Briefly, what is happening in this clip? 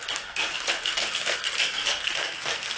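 Ice cubes rattling inside a metal cocktail shaker as it is shaken hard and fast, a rapid, even clatter of ice against the metal walls.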